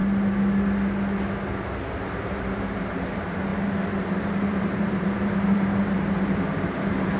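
Steady mechanical hum with a constant low tone inside a passenger train's restaurant car, from the carriage's air conditioning and ventilation running.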